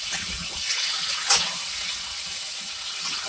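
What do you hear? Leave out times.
Masala sizzling steadily in hot oil in a metal kadai, loosened with a splash of water so the spices don't stick, while a metal spatula stirs potatoes and tomatoes, scraping and clinking against the pan.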